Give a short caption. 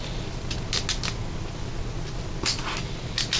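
Loose Lego plastic pieces clicking and clattering against each other and a wooden tabletop as hands rummage through and sort a pile of bricks. The sharp clicks come irregularly, some singly and some in quick little runs of three or four.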